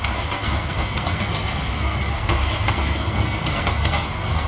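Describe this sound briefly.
A passenger train rolling past on the station tracks.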